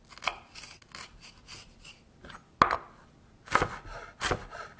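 Chef's knife dicing a jalapeño on a wooden cutting board: irregular chops with the blade knocking on the board, softer at first and sharper from about three seconds in.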